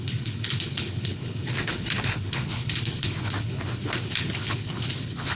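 Quill pen scratching on paper in short, irregular strokes.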